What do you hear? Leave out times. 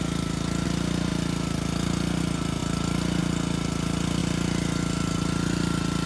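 A steady engine or motor running with a low hum and a thin, slightly wavering high whine.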